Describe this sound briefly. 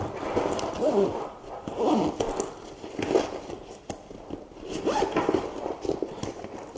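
Zipper on a fabric travel backpack being pulled shut in a series of short pulls.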